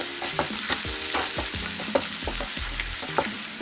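Chopped tomatoes and onions sizzling in hot oil in a pan, with a spatula stirring them and knocking and scraping against the pan in short, irregular strokes.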